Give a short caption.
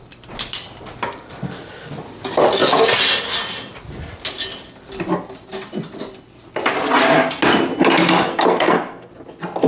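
Metal clinking and rattling of a cable pulley setup being rigged, with a cable lengthener hooked on and the cable worked through the pulleys. Scattered clicks.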